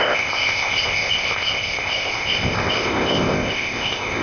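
Insects calling: a steady high drone with a regular chirping above it, about five chirps every two seconds. A brief rush of noise fades out at the very start.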